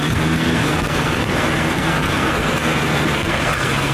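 Suzuki Bandit's inline-four engine running steadily at a modest road speed, heard with wind rushing over the helmet-mounted microphone.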